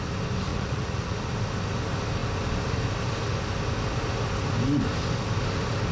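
Steady low hum and hiss of a recorded interview room during a long pause, with one brief murmur about four and a half seconds in.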